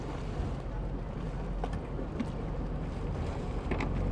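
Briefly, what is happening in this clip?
Steady low rumble of a boat engine idling alongside, with wind and water noise. There are a few light knocks.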